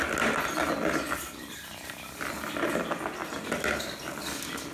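Kitten purring close up, with clicks, rustles and scrabbling from kittens playing at a plastic ball-track toy and a cardboard scratcher.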